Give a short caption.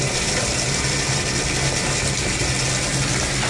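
Steady rush of running water, with a low hum under it.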